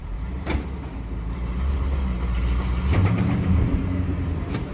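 A four-wheel-drive vehicle's engine revving up under load as it pulls on a tow strap, building from about half a second in to its loudest near the middle. A sharp knock comes about half a second in and another near the end.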